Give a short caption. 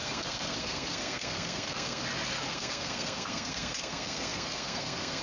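Steady cabin noise inside an Airbus A380 taxiing after landing, a constant rushing hum with a few scattered sharp clicks.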